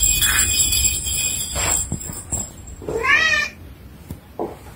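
Domestic cat giving one short meow that rises and falls, about three and a half seconds in. Before it, a high jingling rattle runs for about two seconds.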